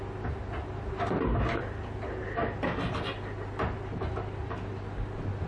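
A cat scrambling on the top edge of an open wooden door: the door knocks and rattles under it in a cluster about a second in, followed by a few lighter taps and clicks of claws and paws on the wood.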